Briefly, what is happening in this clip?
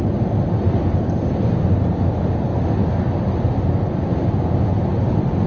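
Steady cab noise of a Scania R500 truck cruising at motorway speed: a low drone from its 13-litre straight-six diesel mixed with tyre and wind noise, holding even throughout.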